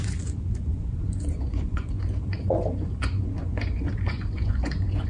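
A bite into crunchy toast topped with tuna salad and avocado, followed by close chewing with small crunches of the toast. There is one short, louder mouth sound a little before two and a half seconds in.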